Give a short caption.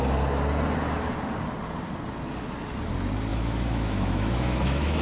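Vintage tram running along a roadside track.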